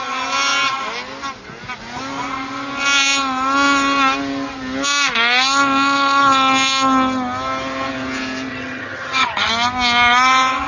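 Snowmobile engine with an aftermarket exhaust can, revving up and down again and again as the sled carves through deep powder. The revs sweep up sharply about four and a half seconds in and again near the end.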